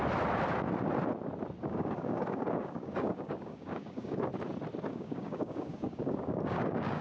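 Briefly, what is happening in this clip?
Engine of a first-generation Mazda MX-5 working under load as the car crawls over grass, mixed with wind buffeting the microphone.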